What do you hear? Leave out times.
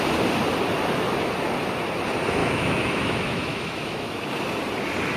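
Ocean surf.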